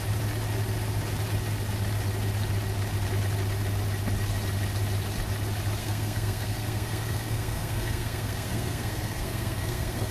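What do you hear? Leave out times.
Cabin noise inside a Better.bike PEBL pedal-electric vehicle driving on a wet road in rain: a steady low hum under an even hiss of rain and wet tyres, with a faint high whine.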